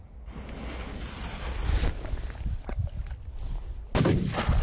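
A lit firecracker's fuse hissing, growing louder, then a sharp bang about four seconds in as the firecracker explodes in water.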